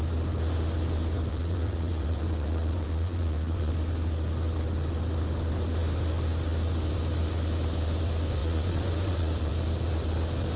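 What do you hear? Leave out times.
Cessna 140A's air-cooled flat-four engine and propeller running steadily: a loud, even drone with a strong low hum that holds the same pitch throughout.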